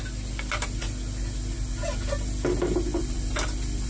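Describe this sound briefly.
Hard objects being handled: scattered clinks and knocks over a steady low hum.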